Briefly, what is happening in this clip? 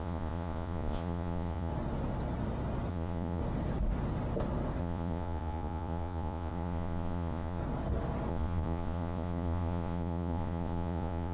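Semi truck driving on the road: a steady low rumble of engine and road noise, with a few short thumps.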